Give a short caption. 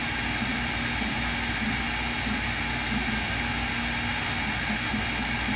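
CNC router spindle running steadily with its dust extraction, drilling holes in a copper-clad circuit board: a continuous, even machine whir.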